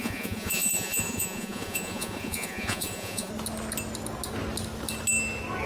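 Small metal bells on a goat's festive decorations jingling in irregular light clinks as the decorations are fitted on the goat.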